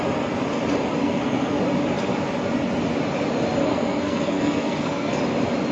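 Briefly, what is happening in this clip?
Steady mechanical running noise, a continuous drone with a low hum that does not change.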